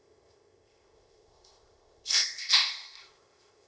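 An aluminium beer can being cracked open about two seconds in: a sharp snap of the tab and a short hiss of escaping gas, with two peaks about half a second apart.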